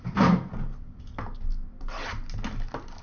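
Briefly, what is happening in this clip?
Cardboard hockey-card box being opened and its packaging torn and handled by hand: an uneven run of rustling, scraping and sharp snaps.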